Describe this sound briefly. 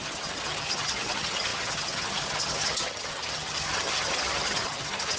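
Steady rain falling in a thunderstorm.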